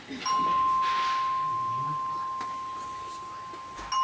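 A chime bar (a single tuned metal tone bar on a resonator box) struck twice with a mallet, the second strike about three and a half seconds after the first. Each strike rings out as one clear high note that fades slowly.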